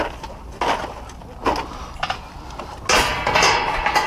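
Plastic bag full of aluminum cans rustling and clinking as it is carried. There are a few scattered knocks, then a louder crinkling rattle about three seconds in.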